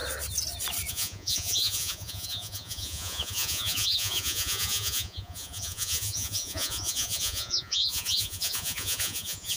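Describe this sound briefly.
A toothbrush scrubbing the rusty housing and armature end of a small DC sprayer motor. It makes a soft scratchy rubbing in repeated strokes with brief pauses. The brushing clears the rust that had got into the armature and jammed the motor.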